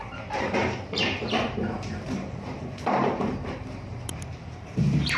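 Pet budgerigar giving a few short, harsh chirps that fall in pitch, in two clusters. About three seconds in there is a single sharp knock, the loudest sound, and there are a few light clicks later on.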